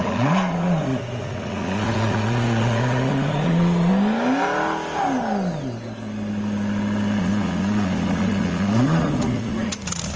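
McLaren P1's twin-turbo V8 idling steadily and being revved. It gets a quick blip about half a second in, a longer rise and fall in revs around the middle, and another quick blip near the end.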